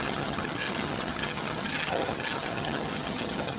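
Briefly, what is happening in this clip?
Dog sled moving over snow behind a running dog team: a steady hiss and rumble from the runners, with irregular sharper scrapes.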